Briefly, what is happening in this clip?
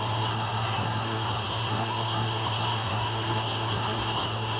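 Small metalworking lathe running steadily, with abrasive paper rubbing on a model-diesel piston as it spins, polishing it down to a tight fit in its cylinder.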